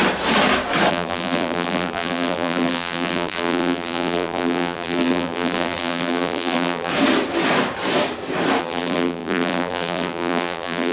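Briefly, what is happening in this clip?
Small foam roller rolled back and forth over wet epoxy on a fiberglassed wooden kayak hull.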